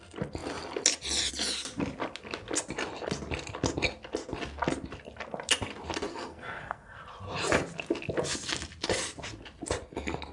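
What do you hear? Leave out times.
Close-miked eating of sauce-coated fried chicken and burger: a dense run of crisp crunching bites and wet chewing.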